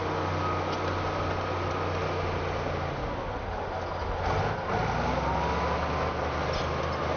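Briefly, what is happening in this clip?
Crawler bulldozer's diesel engine running steadily while the blade pushes rock and soil.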